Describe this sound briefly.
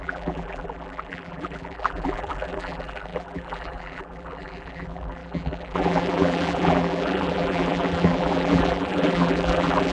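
Fast river water rushing and splashing around a canoe on the move.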